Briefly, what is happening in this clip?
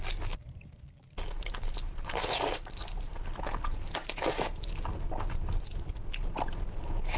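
Close-miked eating: crunching bites into cheese-coated fried chicken and chewing, with a few loud crunches standing out, over a steady low hum.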